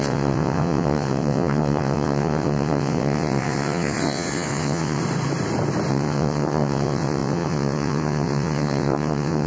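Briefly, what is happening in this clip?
Steady wind noise on the microphone of a moving motorcycle, with an engine droning underneath.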